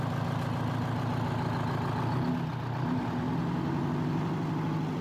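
Walter RDUL truck's big diesel engine running loud and steady, missing on one cylinder because the fuel lines were left off one injector. Its note rises and falls from about halfway through as it is revved to get the truck moving in gear.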